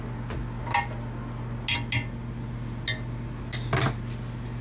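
Sharp clinks and knocks of metal and glass candle-making utensils being handled, about six of them spread over a few seconds, over a steady low hum.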